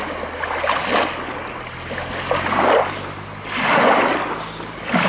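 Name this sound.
waves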